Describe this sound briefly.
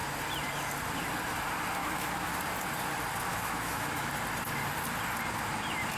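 Steady outdoor background noise in a summer field, with a few faint bird chirps now and then.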